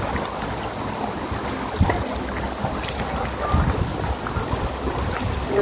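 Sea water lapping and trickling among shore rocks, with wind rumbling on the microphone and a light knock about two seconds in.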